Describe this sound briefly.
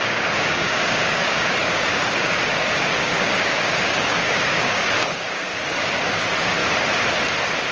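Heavy rain pouring down on flat rooftops and a paved courtyard: a loud, steady, dense hiss.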